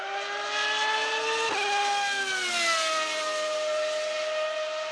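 Racing car engine sound at high revs: its pitch rises slowly, breaks briefly just under two seconds in, then glides down and holds steady.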